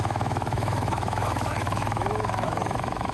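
Motorcycle engine running steadily as the bike rides along, a continuous even drone.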